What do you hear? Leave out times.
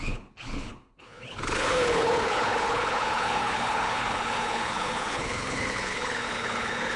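Bosch GSB 18V-150 C brushless cordless drill cutting a hole in stacked chipboard with a wood hole saw. A few short bursts come first.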